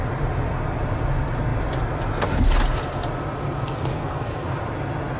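Steady low road and engine rumble inside a moving car's cabin, with one short thump a little under two and a half seconds in.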